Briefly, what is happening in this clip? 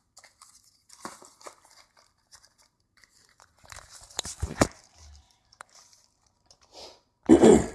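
Plastic wrapping and a cardboard box crinkling and rustling as phone accessories are packed back into the box by hand, with scattered clicks.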